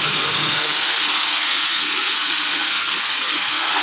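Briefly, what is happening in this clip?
Spiral tube forming and welding machine running, a steady hissing machine noise as the spiral-seamed steel pipe is formed and fed out.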